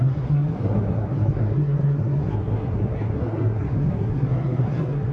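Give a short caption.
Steady rumbling roar of the Breitling Jet Team's seven L-39 Albatros turbofan jets flying in formation.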